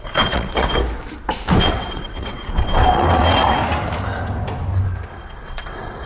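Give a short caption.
A door or hatch being opened: clunks and a rattling rumble.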